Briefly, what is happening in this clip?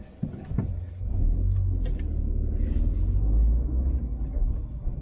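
Road noise inside a moving car.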